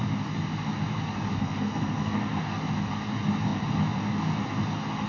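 A steady low drone of background machine noise, like a motor or fan running, with no speech over it.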